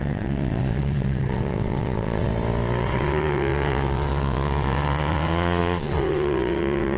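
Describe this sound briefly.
Mini GP motorcycle engine heard on board while lapping.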